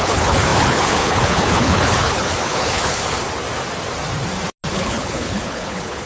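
Loud, steady rushing noise with no distinct tones, broken by a brief gap about four seconds in and cutting off just before the end.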